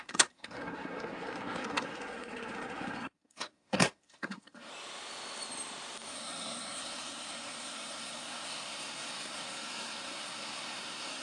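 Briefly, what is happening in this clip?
DeWalt DW7491 table saw running with its 10-inch blade being raised up through a blank zero-clearance insert to cut the blade slot.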